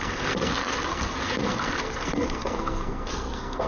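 MUJI resin spin mop being spun in the bucket's plastic spin basket: about six uneven plastic knocks, roughly one every half second to second, over a hiss of water flung off the spinning mop head.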